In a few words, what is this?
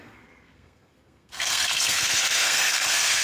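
frying oil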